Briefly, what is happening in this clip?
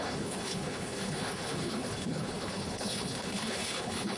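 Automated maki sushi rice-sheet machine working, with a steady mechanical running noise and scattered clicks.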